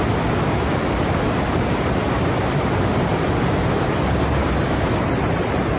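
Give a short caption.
Waterfall cascading over rocks: a steady, dense rush of falling water.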